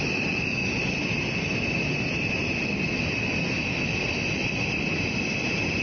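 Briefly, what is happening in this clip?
Jet engines running steadily at idle: an even rumble under a constant high-pitched whine.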